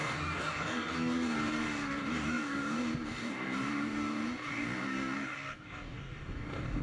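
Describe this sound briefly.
Sport quad's engine revving up and down as it is ridden hard round a dirt motocross track, heard from the rider's helmet with wind on the microphone.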